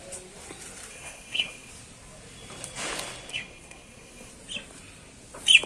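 Chickens in a coop giving a few short, high, falling calls, the loudest near the end, with a brief rustle of dry hay about three seconds in.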